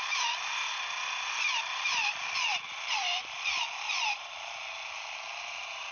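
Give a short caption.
Battery-powered transparent bootleg Spotbot toy robot running on a wooden floor, its small motor and gears making a steady whir.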